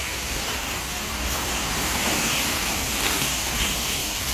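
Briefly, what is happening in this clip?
Small sea waves washing over rocks and pebbles at the shoreline, a steady rushing wash, with wind buffeting the microphone.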